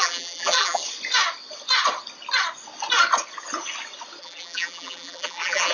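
Dolphins heard underwater: short bursts of sound about twice a second over a steady wash of water noise.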